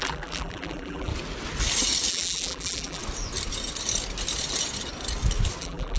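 Close handling noise on the camera: rustling and scraping with many small clicks and clinks, and a brief hissing rush about one and a half seconds in.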